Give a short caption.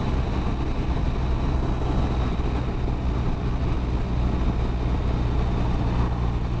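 BMW R1200RT motorcycle's flat-twin boxer engine running on the road, with wind rush.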